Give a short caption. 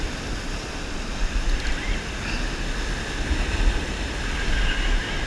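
Wind buffeting the microphone in a fluttering low rumble, over a steady wash of surf breaking and running up a sandy beach.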